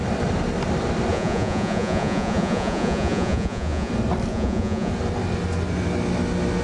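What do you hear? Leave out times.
Airbus A300 during takeoff, heard inside the flight deck: a loud, steady rumble of the engines and rushing air, with a constant droning hum underneath.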